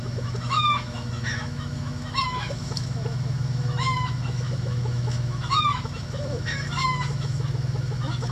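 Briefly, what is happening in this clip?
Chickens clucking.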